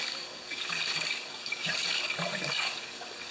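Gasoline glugging out of a fuel can into a small engine's fuel tank, in a run of irregular gurgling glurps.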